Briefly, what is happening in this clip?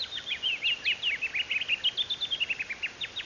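Black-throated honeyeater singing: rapid trilled notes grouped in repeated phrases that rise and fall in pitch, in three bursts with short pauses between them.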